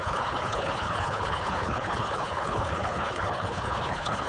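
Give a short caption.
Steady rushing of a small shallow stream running over a rocky riffle, with a few faint clicks from thin bamboo strips being handled.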